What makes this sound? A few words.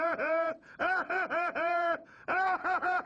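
laughter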